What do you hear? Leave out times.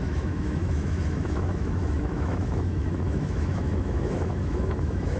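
Freight train in motion, heard from aboard a freight car: a loud, steady rumble of wheels and car body on the rails, with faint high squeal tones running through it.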